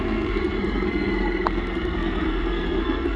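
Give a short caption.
Motorcycle engine running at low speed.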